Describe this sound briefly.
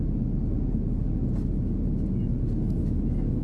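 Airbus A330-900neo cabin noise from its Rolls-Royce Trent 7000 turbofans at climb power, heard from a seat beside the engine: a steady deep rumble with a faint steady hum in it.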